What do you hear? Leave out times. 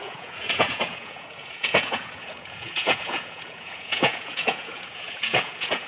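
Bamboo polo fish traps plunged again and again into shallow pond water.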